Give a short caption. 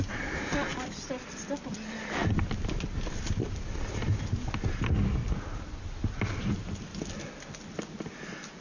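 Boots and hands scrambling over loose talus rock: irregular clinks and knocks of stones shifting underfoot, over a low rumble of wind on the microphone.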